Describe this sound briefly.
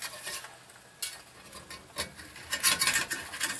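A spatula scraping and clicking against a cast iron skillet as an omelet is worked at in the pan, over a faint sizzle of egg frying.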